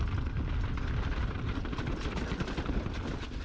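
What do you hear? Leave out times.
Mountain bike clattering down a rocky trail: tyres crunching over loose stone and the bike rattling with rapid knocks from the rough ground, over a heavy low rumble.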